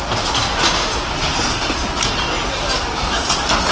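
Factory floor din of a busy cigar rolling hall: a steady low rumble with the murmur of many workers' voices and scattered clicks and knocks from the benches.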